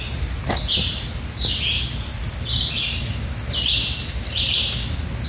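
Short, raspy, high-pitched chirps repeating about once a second from a calling animal, with one sharp click just under half a second in.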